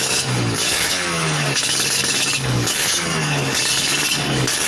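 Suzuki Satria 120 two-stroke single revved through an aftermarket AHM Malaysia racing exhaust. About five sharp throttle blips in a row, each dropping back in pitch before the next.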